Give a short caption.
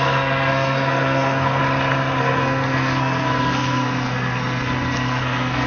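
MAN 22.190 truck's diesel engine running as the truck approaches at a steady speed.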